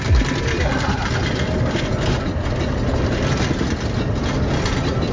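Steady in-cab road and engine noise from a Holden Colorado dual-cab ute driving along: an even rumble of motor and tyres. There are a couple of deep thumps in the first half-second.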